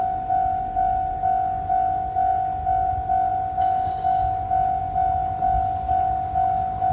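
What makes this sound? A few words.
level crossing bell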